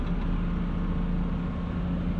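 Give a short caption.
New Holland T7 tractor's diesel engine running with the plough lifted.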